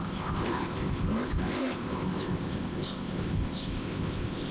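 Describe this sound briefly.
Carpathian honeybees buzzing steadily around an opened hive.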